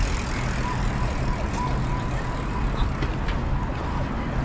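Outdoor ambience: a steady low rumble, with faint short chirps and a few light ticks over it.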